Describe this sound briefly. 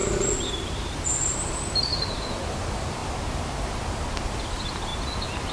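Woodland ambience: small birds give short, high chirps now and then over a steady low rumble.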